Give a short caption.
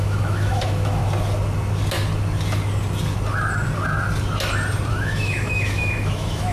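A few sharp clicks of a kitchen knife tapping against an avocado shell and plate while the flesh is scooped out.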